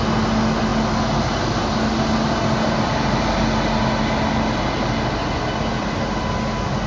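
Indian Railways WAP-7 electric locomotive passing close by at low speed as it departs: a steady running rumble with a low hum that drops away about four seconds in.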